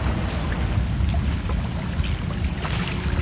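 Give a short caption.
Small lake waves lapping and splashing against shoreline rocks.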